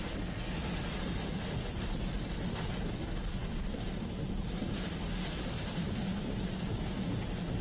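Heavy wind-driven rain and strong rear-flank downdraft winds battering a moving car, heard from inside the cabin: a loud, steady rush of rain and wind with a deep low rumble.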